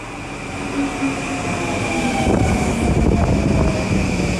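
Long Island Rail Road electric train running in along the platform, growing louder as it nears, with a whine that falls slowly in pitch. From about halfway in, wheels knock and clatter over the rail joints.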